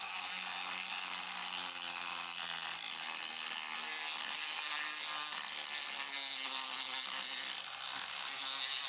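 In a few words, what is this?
dental float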